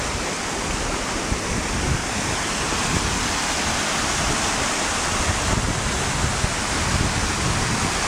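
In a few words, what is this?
waterfall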